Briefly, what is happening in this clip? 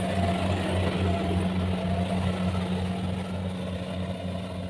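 Diesel engine of a rice combine harvester running under load while cutting rice: a steady drone with a fast pulsing beat.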